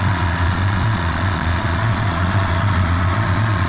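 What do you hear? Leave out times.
Diesel engine of a municipal leaf-vacuum truck running steadily while its leaf vacuuming is paused.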